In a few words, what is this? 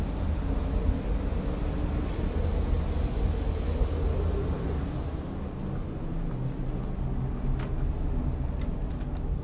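ship rumble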